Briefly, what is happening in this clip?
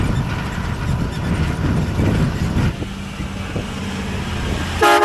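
Vehicle engine and tyres rumbling on a dirt track, heard from inside a pickup's cab.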